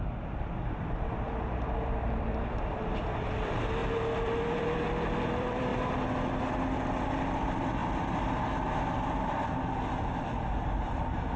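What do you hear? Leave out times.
Mercedes-Benz Actros truck driving on the road: its diesel engine runs with tyre and road noise.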